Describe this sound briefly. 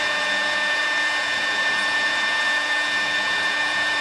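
Mini cylinder CNC router running as it engraves wood: a steady high whine from the spindle motor over cutting noise.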